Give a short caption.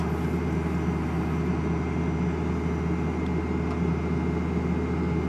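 Valtra 8050 forestry tractor's SISU 620DS 6.6-litre six-cylinder diesel running steadily at constant revs while the trailer crane loads logs.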